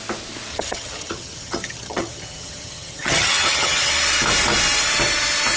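Cordless drill-driver spinning out a Phillips screw, starting abruptly about halfway through and running steadily for nearly three seconds, after a few light clicks.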